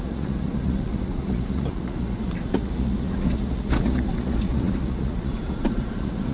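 Steady low rumble of a vehicle on the move, with a few scattered light clicks or knocks.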